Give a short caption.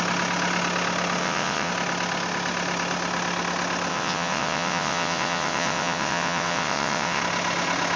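Case 580 CK backhoe's engine running steadily while the backhoe is worked.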